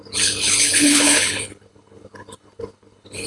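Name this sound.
sewing machine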